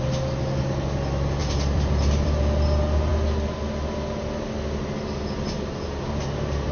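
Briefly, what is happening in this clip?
Volvo Olympian double-decker bus's engine and ZF gearbox heard from inside the bus: idling steadily.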